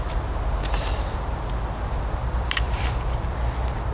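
Low, steady rumble of wind on the microphone in woodland, with a few soft scuffs and rustles. A sharp double click about two-thirds of the way through is the loudest sound.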